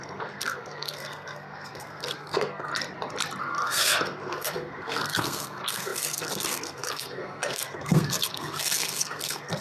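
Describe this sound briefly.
Close-up eating sounds: wet chewing and lip-smacking of mouthfuls of fish biryani eaten by hand, with soft squishing of rice being mixed on a banana leaf.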